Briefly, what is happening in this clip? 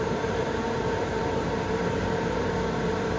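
Steady mechanical rumble and electrical hum of an M7 electric railcar in operation, heard inside its small restroom. A low hum tone drops out and comes back several times over a higher steady tone.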